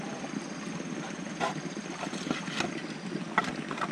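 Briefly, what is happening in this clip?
A knife blade chopping and splitting green bamboo.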